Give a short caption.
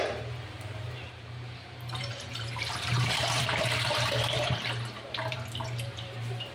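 Evaporated milk poured from a can into an aluminium wok, splashing into the milk already in the pan.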